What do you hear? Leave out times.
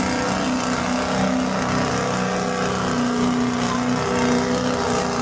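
Pulling vehicle's engine running loud at steady high revs under load during a pull down the track.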